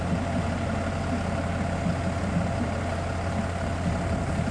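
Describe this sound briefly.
Large truck engine idling steadily close by, with a steady whine on top.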